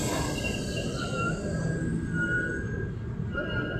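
LHB passenger coaches rolling slowly past along the platform: a steady rumble of wheels on the rails, with a few brief high-pitched squeals over it.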